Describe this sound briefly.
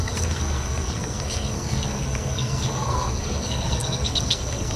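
Wetland birds calling.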